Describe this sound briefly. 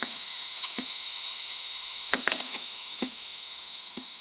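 Seagate hard drive platter spun by a jet of compressed air: a steady high hiss with a thin steady tone under it, and irregular clicks and scrapes from the heads rubbing on the scratched disc, which sounds unhealthy.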